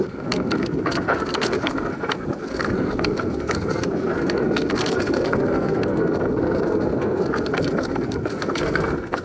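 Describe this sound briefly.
Mountain bike descending a dry, stony dirt trail at speed: tyres crunching over gravel and loose rock, with a steady low rumble and a constant patter of sharp rattling clicks from stones and the bike's chain and frame.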